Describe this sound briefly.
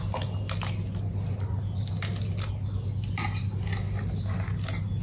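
Hands squeezing and kneading churned cream in a steel bowl.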